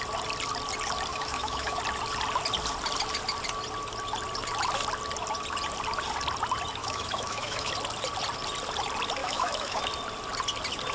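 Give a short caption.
River water flowing and trickling steadily, with a faint steady tone underneath.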